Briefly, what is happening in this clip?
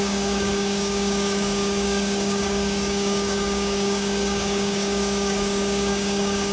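Haas CNC mill running as it machines an aluminium paintball-marker part held in a vise: a steady hum with two clear pitches.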